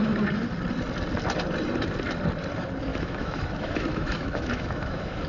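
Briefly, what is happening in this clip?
Fat bike rolling over a packed-dirt forest trail: a steady rolling rush with a low hum that wavers up and down in pitch, and frequent small knocks and rattles from bumps.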